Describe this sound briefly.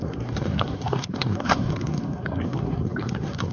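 Water sloshing and splashing against a small fishing raft as a gill net is hauled in by hand and fish are picked out of the mesh.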